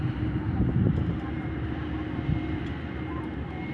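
Crawler crane's diesel engine running with a steady hum while it holds a suspended precast concrete bridge girder, with workers' voices mixed in.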